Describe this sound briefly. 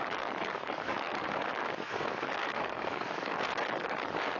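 Steady rush of wind and road noise at a moving car's open window, with the running noise of the car alongside mixed in; no distinct engine note stands out.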